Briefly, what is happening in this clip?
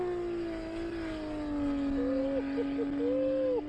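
Modified Toyota Supra Mk4 accelerating hard away.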